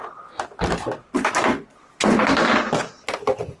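Hard drum cases knocking and scraping as one is lifted and set down on top of another, with the loudest, longest clatter about halfway through.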